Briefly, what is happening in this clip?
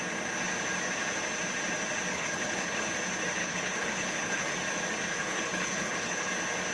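Milling machine spindle running while an end mill cuts a flat on a round metal sleeve, a steady whine.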